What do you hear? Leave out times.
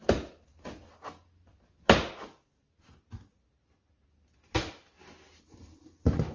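Folding pocket knife cutting along the edges of packaging inside a cardboard shipping box.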